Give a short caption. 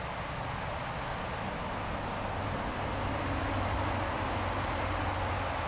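A road vehicle passing.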